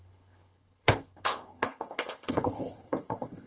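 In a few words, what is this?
hammer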